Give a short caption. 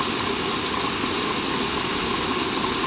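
Scuba diver breathing through a regulator.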